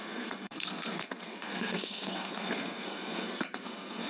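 Scattered light clicks of a computer keyboard and mouse over a steady microphone hiss, with a brief louder rush about two seconds in.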